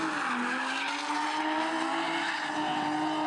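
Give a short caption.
Two drift cars running in tandem.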